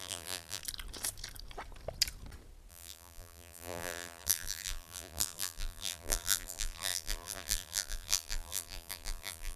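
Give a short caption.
Close-miked chewing and biting of wax bottle candy: a dense run of crisp crunches and clicks as the wax shells crack and are chewed.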